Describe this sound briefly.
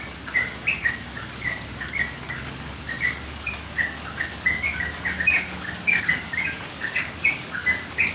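Yellow-vented bulbul (trucuk) calling without a break in quick, short chirping notes, the female's call used to coax males into singing.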